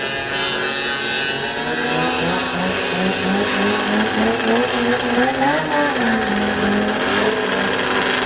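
Racing snowmobile engines running hard at high revs. The pitch climbs in steps for a few seconds, then falls away about five and a half seconds in as the sleds go by.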